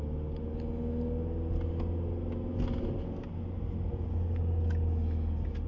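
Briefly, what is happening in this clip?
Mazdaspeed3 turbocharged 2.3-litre four-cylinder with a catted downpipe and non-resonated Magnaflow cat-back exhaust, idling steadily in two clips.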